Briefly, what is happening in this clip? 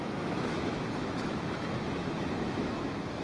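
Ocean swell washing around the kayaks and against the rock at a sea cave mouth, a loud, steady wash with wind on the microphone.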